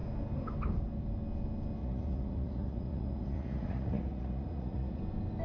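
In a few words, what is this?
subway train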